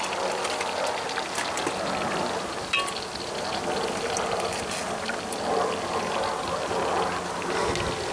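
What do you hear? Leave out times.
Metal tongs and a knife working through freshly deep-fried food on a plate.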